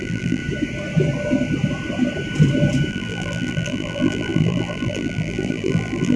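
Boeing 737-900ER cabin noise during the descent: a steady high engine whine over an uneven low rumble.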